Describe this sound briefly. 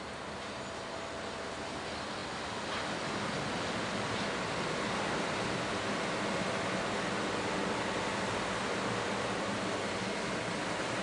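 Train running on rails.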